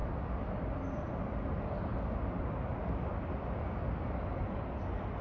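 Steady rumble of road traffic from an elevated highway, an even noise heaviest in the low end with no single vehicle standing out.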